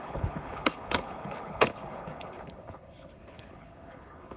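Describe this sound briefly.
Skateboard wheels rolling on smooth concrete.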